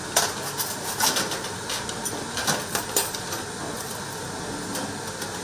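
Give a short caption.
Porcelain plates and metal serving spoons clinking against a stainless-steel steam-table counter and its food pans, a handful of sharp, irregular clinks over a steady hum of room noise.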